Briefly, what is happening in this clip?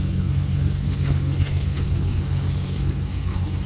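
Steady, high-pitched shrilling of an insect chorus, over the low rumble of bicycle tyres rolling on pavement, with scattered light clicks.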